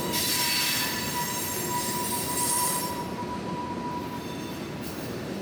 Sound effects > Vehicles
A freight train leaving Portland Oregon, going over a bridge, but there is another layer of bridge above the train so it has some reverberation as though it was in a tunnel.